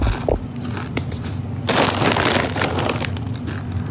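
Doritos chip bag crinkling and rustling as it is handled and a hand reaches in for another chip, loudest in a burst about two seconds in.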